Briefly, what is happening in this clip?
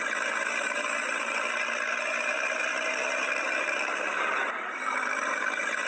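Tractor engine running steadily, thin with no deep bass.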